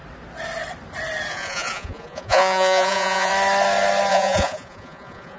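Battery-powered handheld strapping tool working a yellow plastic strap around a pressed clothing bale: two short motor whirs as it tensions the strap, then a louder steady whine for about two seconds as it seals, which cuts off with a click.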